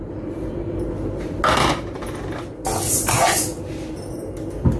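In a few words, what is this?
pouring grains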